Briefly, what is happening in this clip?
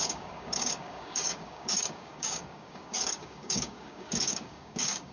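Hand ratchet clicking while a fastener is turned.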